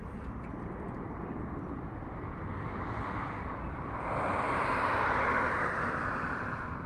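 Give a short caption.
Distant rumble of a Boeing 737-800's CFM56-7B jet engines as the airliner climbs away after takeoff, a steady low roar.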